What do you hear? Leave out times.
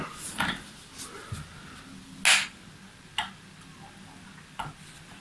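Scattered sharp clicks and light taps from a hand working the plastic controls of an ultrasonic cool-mist humidifier.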